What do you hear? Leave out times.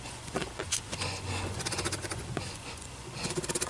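Light, scattered clicks and scratchy rustles of tiny metal screws being picked from a pile and driven by hand with a screwdriver into the frame of a resin printer's FEP vat.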